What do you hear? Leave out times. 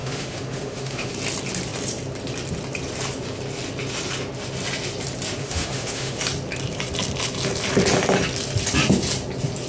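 Puppies moving about on a quilt over a hardwood floor: scattered small clicks and rustles.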